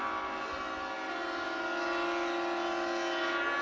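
Many superyacht horns sounding a farewell salute together, long steady blasts at several pitches overlapping, with a deeper horn joining about a second in.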